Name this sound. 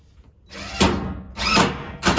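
cordless drill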